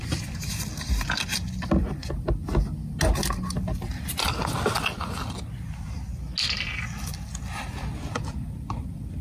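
Scattered plastic clicks, knocks and scrapes from a red plastic funnel and oil bottle being handled at an ATV's oil filler, with one sharp click about six and a half seconds in, over a low steady rumble.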